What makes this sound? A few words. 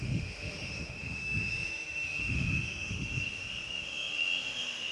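jet engine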